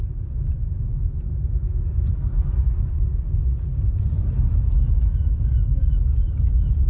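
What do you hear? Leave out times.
Inside a moving car: the steady low rumble of the engine and tyres on the road while driving slowly.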